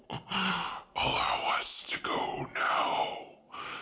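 A person whispering in a breathy, raspy voice, in several phrases with short breaks.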